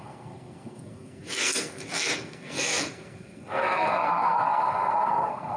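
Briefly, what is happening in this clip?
Breath of Joy breathing practice: three quick sniffed inhalations in a row.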